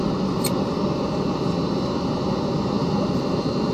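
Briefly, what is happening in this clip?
Steady cabin noise of an Ilyushin Il-96-300 airliner on descent toward landing: the even rush of air and hum of its four PS-90A turbofans, with faint steady high tones above it.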